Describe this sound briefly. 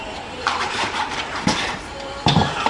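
Bottles and a cardboard box being handled while a plastic storage crate's drop-down front door is opened.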